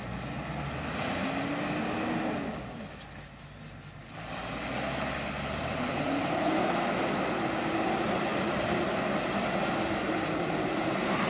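Off-road SUV engine revving hard under load in 4x4. The pitch climbs and drops about one and a half seconds in, eases off briefly, then climbs again and is held high and wavering, typical of a vehicle straining to push through mud or up a slope.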